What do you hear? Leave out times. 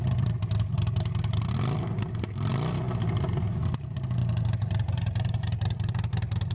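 Harley-Davidson Sportster 1200's air-cooled V-twin running through a custom exhaust, idling steadily.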